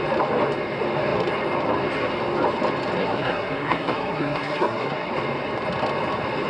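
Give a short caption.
Wakayama Electric Railway 'Omocha Densha' local train running along the track: a steady rumble of wheels on rail with a few faint clicks.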